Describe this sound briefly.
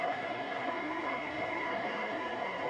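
Cabin noise inside an Airbus A320 climbing after takeoff: a steady engine drone with several fixed tones held over a low rush of air.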